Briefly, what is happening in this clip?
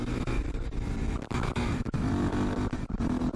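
KTM 450 supermoto's single-cylinder four-stroke engine running under way, with wind rushing past a helmet-mounted microphone.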